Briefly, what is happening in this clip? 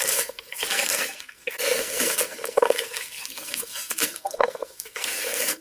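Hand-held bilberry comb raked through low bilberry bushes again and again, each stroke a rustling scrape with berries rattling into its hopper.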